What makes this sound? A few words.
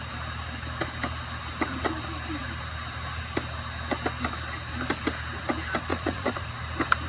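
laptop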